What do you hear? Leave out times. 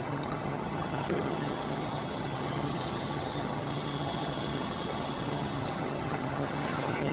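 Writing on a board: two spells of fast scratchy strokes with a couple of light knocks between them, over a steady background hiss.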